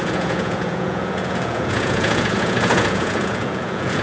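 City bus running along the road, its engine hum and road noise heard from inside the cabin, steady throughout.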